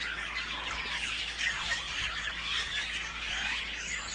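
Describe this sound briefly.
Dense chorus of many wild birds calling and squawking without a break.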